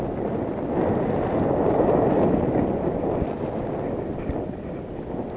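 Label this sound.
skis on snow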